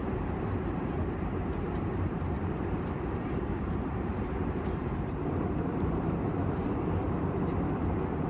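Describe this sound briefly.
Steady cabin noise of an Airbus A321neo airliner in cruise: the rush of airflow and the drone of the engines.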